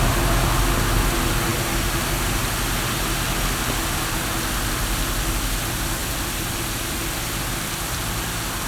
The Damned's Condoms/ in memory of Our glorious Heroes.